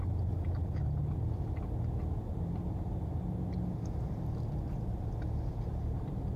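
Someone chewing a mouthful of burrito, with faint scattered wet mouth clicks, over a steady low hum inside a parked car.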